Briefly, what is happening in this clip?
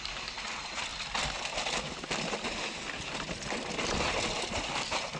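Mountain bike descending a dirt forest trail at speed: tyres rolling and crunching over dirt and leaf litter, the bike rattling and knocking over roots and bumps, with wind on the microphone.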